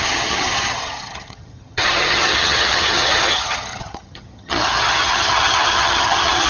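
Hand-held power driver running in three steady bursts of a few seconds each, with short pauses between, as it backs out the screws that hold a car's bumper.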